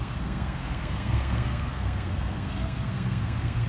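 Steady low rumble of road traffic with a low hum. There is one short high squeak about two seconds in.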